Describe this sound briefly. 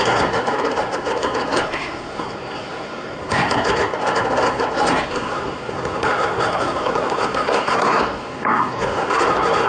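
Hand chisel paring pine, a run of uneven scraping strokes as shavings are cut from a notch.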